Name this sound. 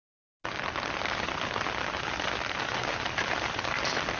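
rain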